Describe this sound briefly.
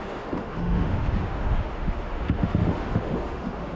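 Rushing river water, a steady hiss.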